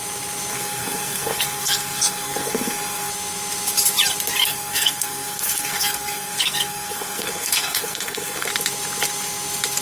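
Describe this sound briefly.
Hands working cookie dough on paper-covered counter: scattered light taps, rustles and crinkles, over a faint steady hum.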